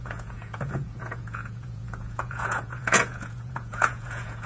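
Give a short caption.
Hands handling shrink-wrapped trading-card boxes on a table.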